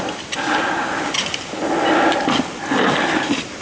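A climber breathing hard during a steep rock scramble, with a few sharp knocks and scrapes of boots, hands or gear on rock, the loudest about three seconds in.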